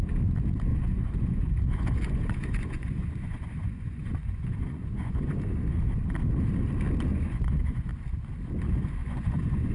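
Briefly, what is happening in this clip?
Wind buffeting the microphone of an action camera on a mountain bike riding fast down a dry dirt trail, with a steady low rumble of tyres and rattling of the bike over the ground.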